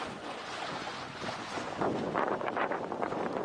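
Wind buffeting the microphone, with water washing along the hull of a Wayfarer sailing dinghy under way in choppy water. The gusts grow louder about halfway through.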